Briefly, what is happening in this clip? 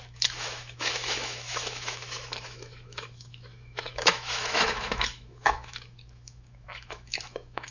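Close-miked eating sounds: seasoned fries and a slice of pizza being bitten, crunched and chewed, with many small wet mouth clicks throughout.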